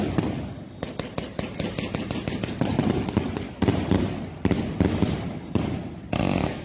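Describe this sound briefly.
Fireworks and firecrackers going off in a dense, rapid barrage of cracks and pops.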